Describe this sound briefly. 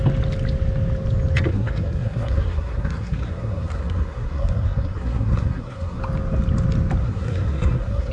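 Electric bow-mount trolling motor running with a steady whine, holding the small boat in place, over wind buffeting the microphone and scattered small ticks.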